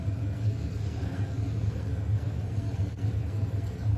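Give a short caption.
Pua batter deep-frying in a kadai of hot oil: a steady sizzle over a steady low hum.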